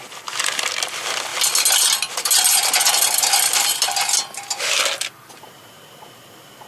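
Wood pellets poured from a plastic scoop into the metal tube of a pellet stove, a dense rattling of pellets on steel for about five seconds, loudest in the middle. It stops abruptly, and the faint steady hiss of a handheld butane torch lighting the stove follows.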